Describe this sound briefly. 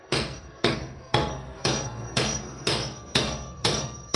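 Claw hammer striking a small metal piece held on the head of a sledgehammer used as an anvil, metal on metal.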